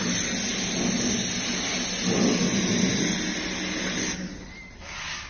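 A loud steady hiss that starts suddenly, runs for about four seconds and cuts off abruptly, followed by a brief second hiss near the end.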